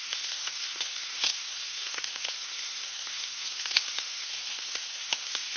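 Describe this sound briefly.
An egg frying in hot fat in a pan: a steady sizzle with many small crackles and pops all through.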